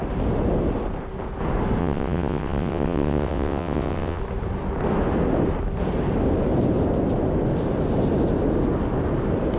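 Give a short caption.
Wind rushing over the microphone of a moving scooter.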